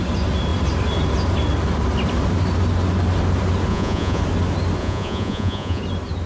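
Low, steady rumble of a tug's diesel engines heard across the water, fading out near the end, with small birds chirping now and then.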